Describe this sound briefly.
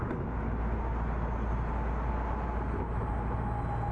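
Running noise inside an Odakyu 1000 series electric train with a Mitsubishi GTO-VVVF inverter: steady wheel-and-track rumble and loud air conditioning. Over it a single whine falls slowly in pitch as the train slows for the next station.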